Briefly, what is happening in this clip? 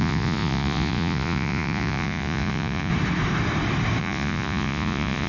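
Geothermal well under a drilling rig venting gas and smoke with a loud, steady rushing noise: a gas leak from the well.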